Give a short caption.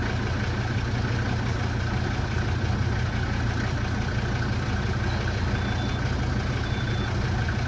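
Motorboat engine running steadily at slow speed, heard from on board.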